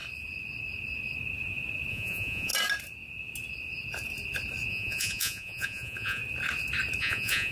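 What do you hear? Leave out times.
Metal clicks and clinks of a bolt and tools being handled at an open motorcycle clutch, with a few sharper knocks.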